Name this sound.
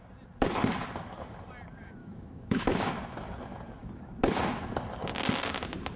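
firework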